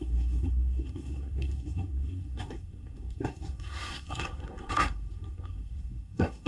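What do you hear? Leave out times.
Close handling noise of a plastic lamp fitting as its screw terminal block is worked with a small screwdriver: many small clicks, scrapes and rubs.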